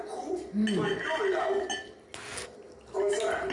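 Cutlery clinking and scraping against a ceramic dinner plate, with a sharp clink about two seconds in, over voices talking at the table.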